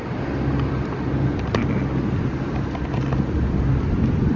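Motorboat engine running as the boat passes, a steady low hum, with a few light clicks.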